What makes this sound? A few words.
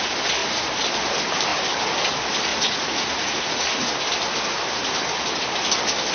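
rain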